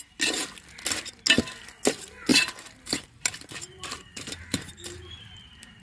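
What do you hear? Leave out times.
Raw crabs being stirred into a hot pan of fried onion-tomato masala with a spoon. The food sizzles.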